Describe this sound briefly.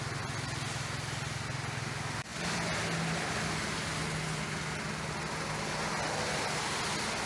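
A small engine running steadily, with a constant low hum under an even hiss.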